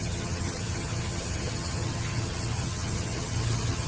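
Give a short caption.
High-pressure water jet hissing and spattering steadily against a mining dump truck's tyre and chassis, over a steady machine drone with a low hum.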